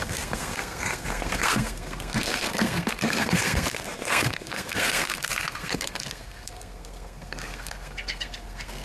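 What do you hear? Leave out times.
A cat licking a Churu cat-treat paste from a squeezed plastic tube, with faint small licking clicks.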